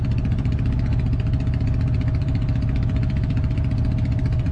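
A small boat's engine running steadily at constant speed, with a fast, even pulsing and a thin steady whine over it.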